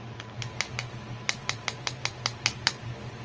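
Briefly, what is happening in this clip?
Small plastic clicks and taps from a pink plastic toy hair curler being handled in the hands: a few scattered clicks.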